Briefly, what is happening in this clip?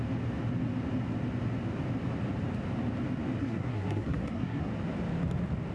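Cabin noise of a Fokker 50 turboprop airliner on landing: a steady drone from the turboprop engines and propellers over rushing air.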